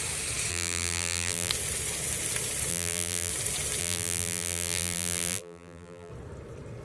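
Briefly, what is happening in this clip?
Spare ribs searing in a frying pan, a steady loud sizzle with scattered pops and crackles.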